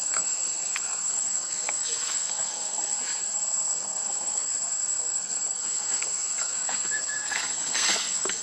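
Insects droning steadily at one high pitch, with scattered light clicks and rustles and a louder rustle about eight seconds in.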